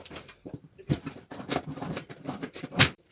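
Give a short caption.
Electric arc welding on a steel frame.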